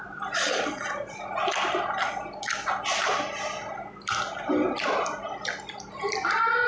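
Close wet mouth sounds of someone eating rice and eggplant by hand: chewing, lip smacks and sharp wet clicks, several times.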